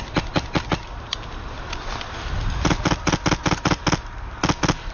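Airsoft rifle firing strings of sharp cracks: several quick shots in the first second, a faster run of about seven about three seconds in, and three more near the end.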